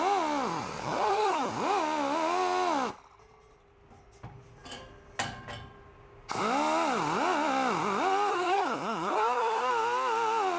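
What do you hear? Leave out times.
Pneumatic die grinder spinning a brass wire wheel against a brass hose-reel swivel fitting. Its whine wavers up and down in pitch as the wheel is pressed on and eased off.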